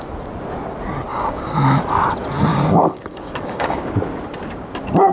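Dogs at play: some low vocalising from a dog, then two short, sharp barks, one about two and a half seconds in and one near the end.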